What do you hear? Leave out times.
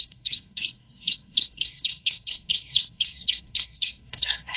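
Bar-winged prinia (ciblek) singing vigorously: fast series of short, high, dry chirps run together into trills.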